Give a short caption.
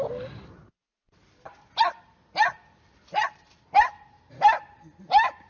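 A run of separate animal sounds.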